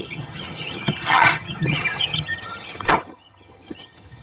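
A cleaver chopping a leg off a possum carcass on a wooden block: one sharp, loud chop about three seconds in, with softer knocks before it.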